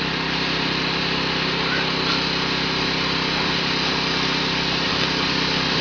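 A machine running steadily, an even hum with no change in level.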